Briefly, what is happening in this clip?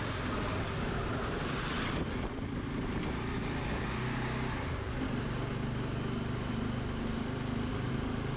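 Bajaj Dominar 400's single-cylinder engine running steadily while the motorcycle is ridden.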